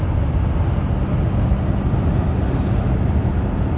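Steady low rumble of motorway driving heard from inside an old Mercedes-Benz W126, as it passes close alongside a car-transporter lorry.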